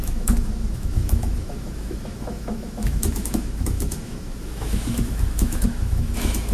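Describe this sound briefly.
Irregular light clicks and taps of typing on a laptop keyboard, over a steady low room rumble.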